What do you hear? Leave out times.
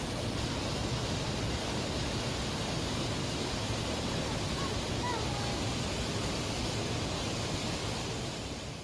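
Waterfall on a hill burn, white water rushing steadily down a rocky gorge in a dense, even roar.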